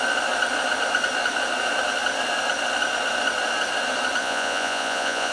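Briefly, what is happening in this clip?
KitchenAid stand mixer motor running steadily, driving the pasta roller attachment as a sheet of dough feeds through the rollers: an even whir with a steady high whine.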